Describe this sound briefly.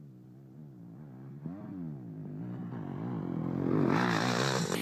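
Dirt bike engine revving up and down as it rides the trail, the revs rising and falling again and again.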